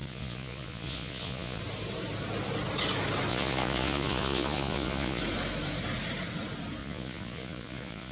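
An aircraft passing overhead: a steady engine rumble that swells to its loudest about three and a half seconds in and then slowly fades.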